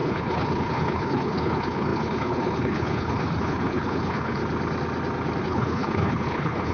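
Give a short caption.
Tractor engine running steadily while pulling a cultivator through the soil.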